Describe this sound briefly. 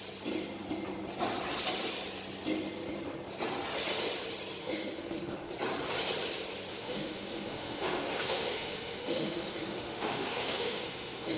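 Vertical form-fill-seal packing machine running through its bagging cycle.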